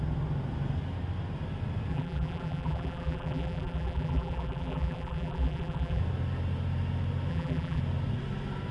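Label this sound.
diesel railcar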